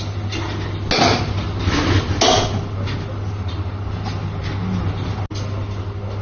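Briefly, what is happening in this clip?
Sharp knocks of baseballs in a batting cage.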